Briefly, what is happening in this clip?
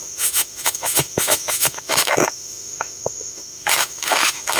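Wild sang bamboo shoots being broken off the clump: a run of sharp, irregular cracks and snaps. A steady high insect buzz runs behind them.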